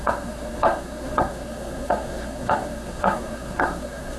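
Cleaver chopping through Spam and striking the cutting board: eight sharp knocks in an even rhythm, about two a second, as the luncheon meat is diced.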